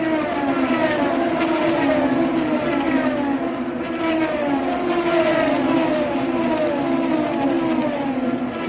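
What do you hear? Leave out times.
Super Formula single-seater's two-litre four-cylinder turbo engine passing.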